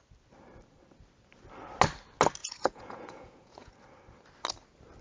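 Batoning: a wooden baton striking the spine of a Joker Nomad knife to split beech wood into kindling. Two sharp knocks about one and a half seconds in, half a second apart, then a few lighter clatters, and one more knock a little over two seconds later.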